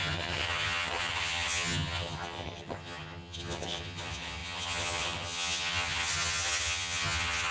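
Insecticide granules pouring and sprinkling from a tipped plastic bag, a crackly, rustling hiss that eases off for a moment midway, with a few low bumps from handling the bag.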